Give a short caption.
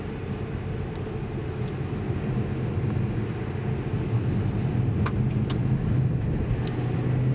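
Car driving on a snowy highway, heard from inside the cabin: a steady low drone of engine and tyre noise, with a few short sharp clicks.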